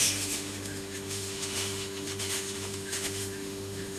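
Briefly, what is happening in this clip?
A steady low hum, with faint, irregular soft ticks and pattering over it.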